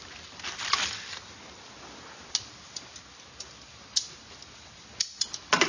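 Aluminium foil crinkling as a foil-wrapped trout is handled with steel tongs, then a scatter of sharp metallic clicks as the tongs clack and tap.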